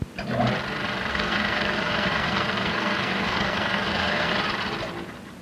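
Reel-fed film editing machine running: a few clicks as it starts, then a steady mechanical whirring clatter that winds down and stops near the end.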